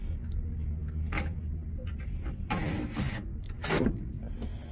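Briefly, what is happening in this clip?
Metal and plastic hard-drive caddies being pulled out of and pushed back into a server tower's drive bays: scattered clicks, clacks and rattles.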